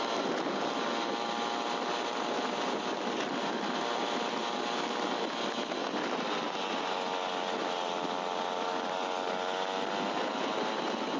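Steady road and engine noise from riding along a road on a two-wheeler, a continuous rushing with a pitched engine drone that grows stronger between about seven and ten seconds in.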